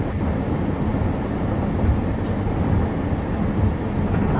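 Steady low rumble of a moving vehicle heard from inside it, road and running noise without any distinct events. A voice starts near the end.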